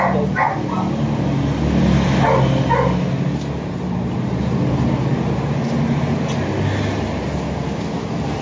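A dog barking in short pairs, twice near the start and twice again about two and a half to three seconds in, over a steady low hum.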